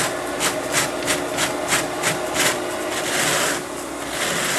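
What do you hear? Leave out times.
Carpet grooming rake dragged through the pile of freshly cleaned carpet: a series of scratchy, rasping strokes, a few long slow ones first.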